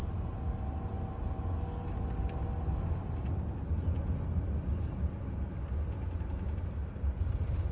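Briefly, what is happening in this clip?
Cabin sound of a Waymo self-driving Chrysler Pacifica minivan under way.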